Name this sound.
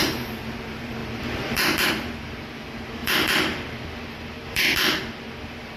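hammer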